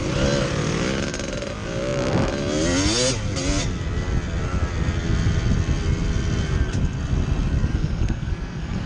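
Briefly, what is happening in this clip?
Trail motorcycle's engine running under way, its pitch rising and falling again and again as the rider works the throttle and gears, over a steady rush of wind and ground noise.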